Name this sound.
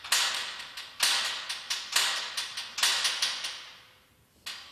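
hammer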